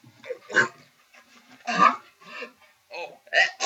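A man's short, non-word vocal noises, like gasps and grunts: a handful of brief bursts with gaps between, loudest about two seconds in and near the end.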